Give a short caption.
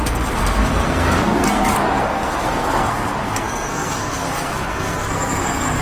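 Street traffic noise: a steady rumble of passing vehicles with scattered clicks and knocks.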